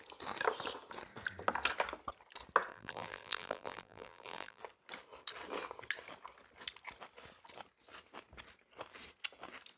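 Several people eating at a table: chewing, crunching and slurping, with chopsticks clicking against ceramic bowls in a run of short, irregular clicks.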